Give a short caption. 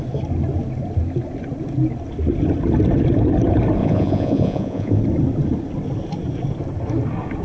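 Scuba diver breathing through a regulator underwater.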